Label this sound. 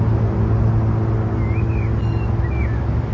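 engine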